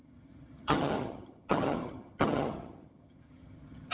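Four gunshots in an indoor shooting range: three in quick succession less than a second apart, then one more after a pause of nearly two seconds, each followed by an echo that dies away in the range.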